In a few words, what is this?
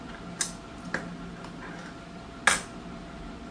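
sewing machine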